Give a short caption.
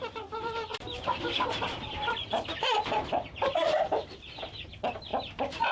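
A flock of chickens clucking and calling, many short overlapping calls that rise and fall irregularly.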